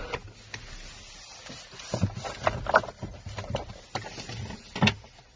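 Irregular plastic clicks and knocks of a hand handling a small object in a car's glovebox, with a sharper knock about five seconds in.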